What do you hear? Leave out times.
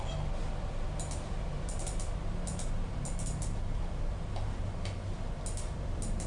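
Irregular clicks of a computer mouse, some in quick pairs or clusters, over a steady low hum.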